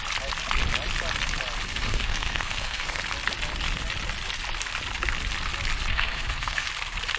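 Garden fountain jets splashing down in a steady patter of falling water. Wind rumbles on the microphone.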